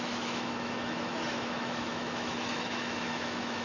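Heavy diesel machinery running steadily: an even drone with a constant low hum.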